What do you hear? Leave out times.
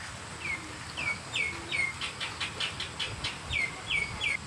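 A bird calling outdoors.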